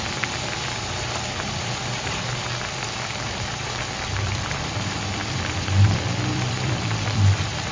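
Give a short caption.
Shrimp frying in a garlic-butter sauce in a pan, with a steady bubbling sizzle.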